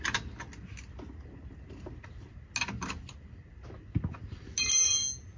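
Scattered small clicks and knocks of objects being handled, with one short, loud, high-pitched ringing squeak near the end.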